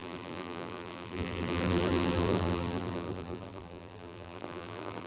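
Small waves breaking on a beach of rounded stones: one wave swells about a second in, crashes, and washes back out.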